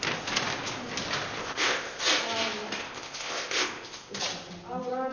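Paper ballots rustling and slapping on a table as they are sorted by hand, in quick irregular rustles, with voices talking under them and one voice clearer near the end.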